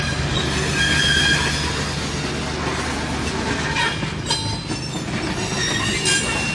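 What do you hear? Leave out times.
Diesel train sounds.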